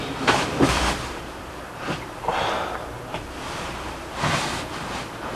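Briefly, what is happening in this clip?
A man's short, sharp breaths and sniffs, several in a row, with rustling of bedding and clothing.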